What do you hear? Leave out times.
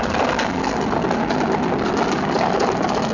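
Antares rocket's two AJ26 first-stage engines during ascent, heard as a steady rumble through a phone's microphone.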